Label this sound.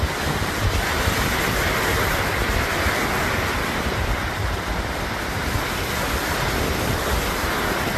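ocean waves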